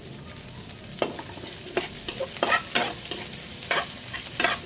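Chopped garlic and sliced onion sizzling in hot oil in a metal frying pan, and from about a second in a metal spoon stirring them, with a series of sharp knocks and scrapes against the pan.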